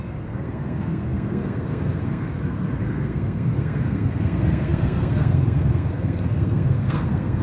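Low rumble of passing street traffic, with a vehicle engine growing louder around the middle, and a sharp click at the start.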